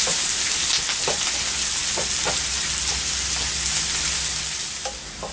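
Sliced onions sizzling in oil in a frying pan as they are caramelized, stirred with a wooden spoon that scrapes and taps the pan now and then. The sizzle turns quieter about five seconds in.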